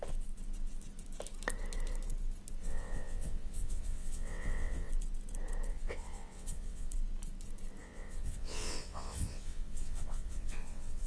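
Close-miked touches on the camera lens as green eyeshadow is applied: a steady run of soft tapping, scratching and rubbing made up of many quick small clicks. A steady low hum runs underneath.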